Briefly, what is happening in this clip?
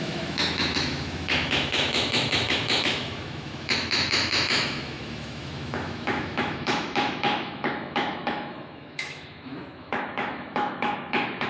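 Small hammer tapping a decorative inlay strip down into the joint between marble floor slabs.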